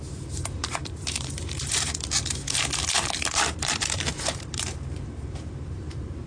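A 2023 Topps Heritage baseball card pack wrapper being torn open and crinkled by hand: a run of crackling tears and rustles starting about half a second in, loudest in the middle, and ending about four and a half seconds in.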